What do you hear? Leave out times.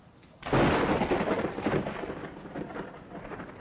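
Steady heavy rain.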